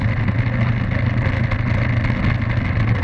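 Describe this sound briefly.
Light aircraft's piston engine and propeller running steadily at constant power as the plane rolls along the ground, heard from outside the fuselage with a deep, even hum under a wash of air noise.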